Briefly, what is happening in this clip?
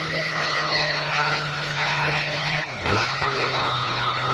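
Small two-stroke Maestro chainsaw running at high speed as it rips lengthwise along a felled coconut palm trunk.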